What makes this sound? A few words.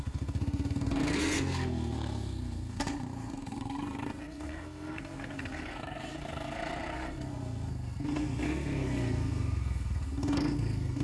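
motorcycle engine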